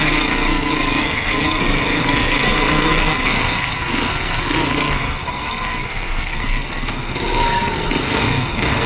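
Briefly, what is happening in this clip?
Enduro motorcycle engine running under the rider on a rough trail, its pitch rising and falling as the throttle is opened and eased, heard from a helmet-mounted camera.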